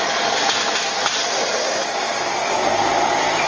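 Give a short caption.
EWS 6200 heel tape sewing machine with a Kansai multi-needle head running at speed: a loud, steady mechanical whir.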